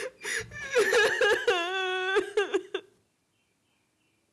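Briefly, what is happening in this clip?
A woman's high wordless vocal outburst in quick, breaking bursts.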